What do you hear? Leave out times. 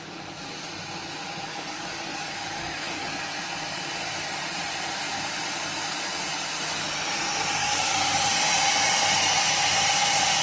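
Electric Turkish coffee pot heating coffee toward the boil.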